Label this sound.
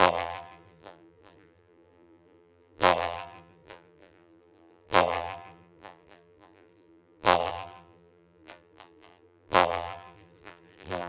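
pistol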